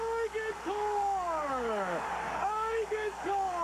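A single voice in long, drawn-out syllables, each gliding down in pitch, repeating every second or two, like speech slowed right down.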